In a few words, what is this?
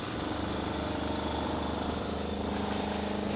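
engine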